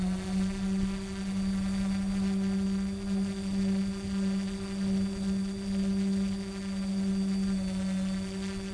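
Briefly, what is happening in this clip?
Quadcopter motors and carbon-fibre propellers running in flight, heard from the onboard camera.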